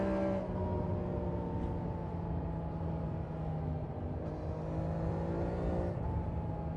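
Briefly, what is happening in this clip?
Triumph Daytona 660 inline three-cylinder engine and exhaust heard from the saddle, giving several bursts of throttle where the note climbs, with long stretches between where the note slowly falls as the bike rolls off.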